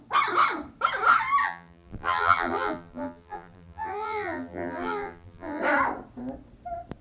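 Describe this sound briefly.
Young puppies yipping and barking.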